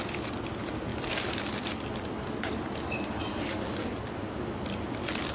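Resealable plastic bag crinkling and rustling as a raw chicken half is pushed into it with metal tongs, with small scattered clicks over a steady background hum.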